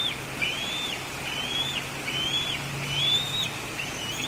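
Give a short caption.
Bald eaglet peeping.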